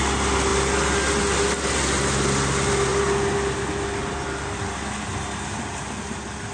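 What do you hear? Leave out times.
Kubota M6040SU tractor's four-cylinder diesel engine running steadily under load while tilling a flooded rice paddy.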